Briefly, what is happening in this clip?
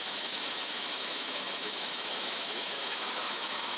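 Parpas CNC milling machine cutting Hastelloy X nickel alloy under flood coolant: a steady, unbroken rushing hiss of coolant spray and cutting, with a faint steady whine underneath.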